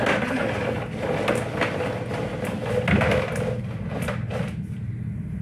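Plastic clicks and knocks from a Bissell PowerGroom Helix upright vacuum being handled as its power cord is unwound, with a sharp click just after the start and more near two and three seconds in; the vacuum's motor is not running.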